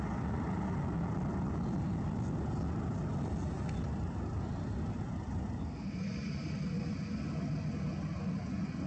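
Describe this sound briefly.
Jet airliner engines at takeoff power.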